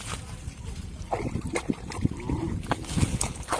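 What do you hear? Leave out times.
Hands groping through wet mud and shallow water, making irregular squelches, small splashes and sloshes.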